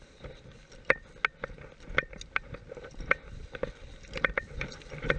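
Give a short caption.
Footsteps and tall dry grass brushing and crackling against a walker's legs and shotgun.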